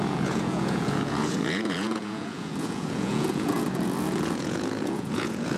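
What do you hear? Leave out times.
Several off-road dirt bike engines revving up and down over and over as riders pick their way through a rough obstacle section.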